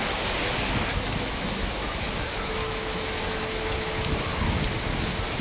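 Rain falling steadily, an even hiss with no break.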